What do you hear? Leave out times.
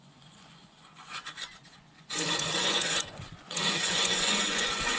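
Spinning reel being cranked to retrieve a cast lure.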